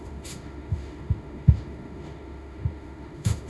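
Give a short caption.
Objects being handled: irregular clicks, taps and light knocks.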